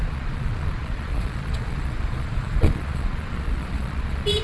中山區聚葉里, Taipei City - Small park
Environmental sounds, Traffic Sound, Birds
Zhongshan District, Taipei City, Taiwan, 3 April